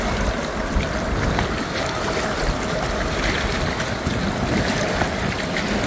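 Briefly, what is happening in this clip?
Steady outdoor ambience of wind and river water: an even hiss over a low rumble, with no distinct events.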